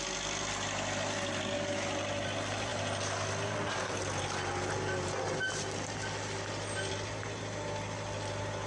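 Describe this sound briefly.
An engine idling steadily.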